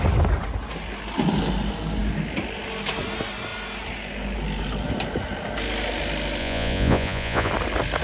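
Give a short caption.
Mini excavator's diesel engine running while it digs trenches, heard in several spliced clips.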